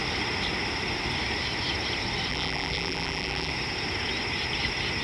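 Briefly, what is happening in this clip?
Insects droning steadily in two high, unbroken tones over open savanna by the water.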